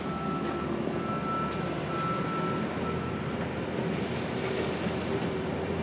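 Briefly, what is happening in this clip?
Hyundai compact track loader's diesel engine running steadily as it pushes a bucket of dirt, with its tracks rattling.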